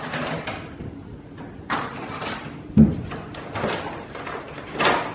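A string of knocks, bumps and scuffling sounds, with the sharpest thump about two and a half seconds in.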